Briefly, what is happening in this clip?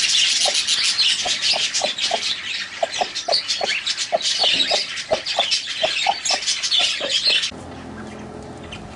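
A broody hen clucking.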